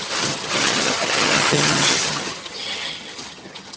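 Tissue paper rustling and crinkling as a hat is lifted out of a gift box lined with it, dying away about three seconds in.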